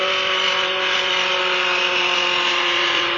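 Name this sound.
engine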